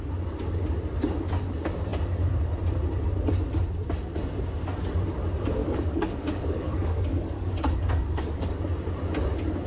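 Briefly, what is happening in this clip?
Narrow-gauge Alishan Forest Railway train running along the line: a steady low rumble, with irregular sharp clicks and knocks from the wheels over the track.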